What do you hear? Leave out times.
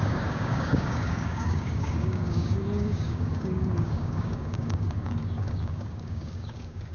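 A car driving, its engine and road noise a steady low rumble heard inside the cabin.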